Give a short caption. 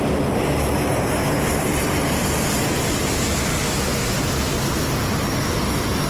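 Four-engine turboprops of C-130 Hercules transport aircraft running as they taxi past: a loud, steady propeller drone with a low hum and a high turbine whine over it.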